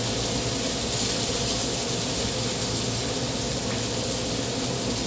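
Barbecue-sauced chicken thighs sizzling steadily on a Hamilton Beach electric indoor grill, with a low steady hum underneath.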